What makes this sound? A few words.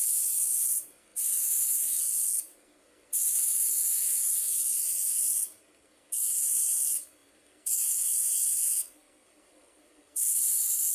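airbrush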